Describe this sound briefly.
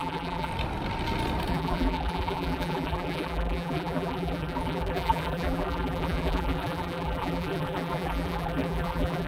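Motorcycle riding at road speed: engine running under heavy wind rush, with a steady high whine throughout.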